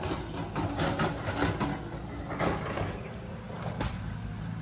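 Excavator's diesel engine running steadily at a low idle, with a few scattered knocks and clanks over it.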